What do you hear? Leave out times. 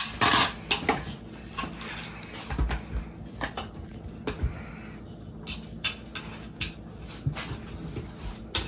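AR-15 rifle being field stripped by hand: a string of sharp metal clicks and clacks as parts are worked apart and set down on the table.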